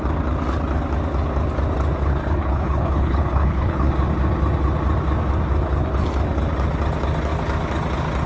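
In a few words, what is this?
truck engine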